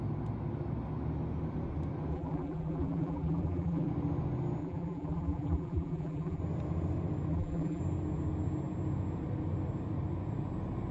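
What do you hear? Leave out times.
KiHa 283 series diesel express train running at speed: a steady drone of engine and wheels on rail.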